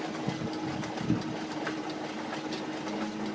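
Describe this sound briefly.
Large office photocopier running a multi-copy job: a steady mechanical whir with a constant hum as sheets feed through and are ejected into the output tray.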